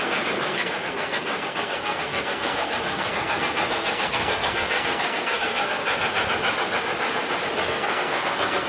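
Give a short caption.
Steam locomotive 520, a South Australian Railways 4-8-4, working hard alongside at close range: a rapid, steady beat of exhaust chuffs over loud hissing steam and the clatter of carriage wheels on the rails.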